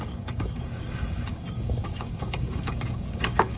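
Light metallic clicks and clinks from a loosened power steering pump and its bolts being worked under the hood, with a few sharper clicks a little after three and a half seconds in.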